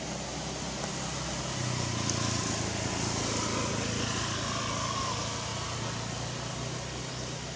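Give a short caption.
Motor vehicle passing off-camera.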